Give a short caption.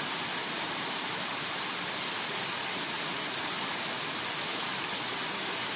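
Steady, unbroken rush of water.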